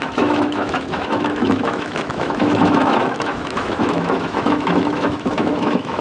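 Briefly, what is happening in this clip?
Lump charcoal pouring from a bag into the metal hopper of a Masterbuilt Gravity Series 560 smoker, the pieces clattering and rattling in a dense stream. A low steady tone comes and goes under the clatter.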